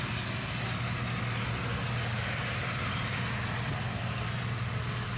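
Deutz-Fahr 5690 combine harvester and a John Deere tractor running together while harvesting barley: a steady, unbroken low engine drone.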